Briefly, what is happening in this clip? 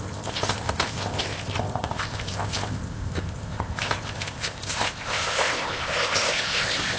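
Shallow, muddy stream water sloshing, splashing and trickling in uneven bursts as hands, feet and a woven bamboo fish trap are worked through it.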